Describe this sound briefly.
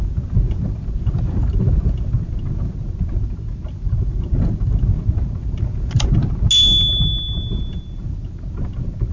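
Low, steady rumble of a car driving, picked up by a dashcam's microphone.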